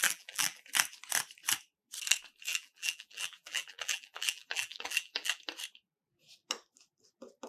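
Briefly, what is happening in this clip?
Pepper grinder grinding black peppercorns.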